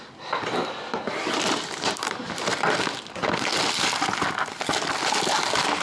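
Plastic shrink wrap on a sealed trading-card box crinkling and crackling irregularly under the hands. It starts about half a second in.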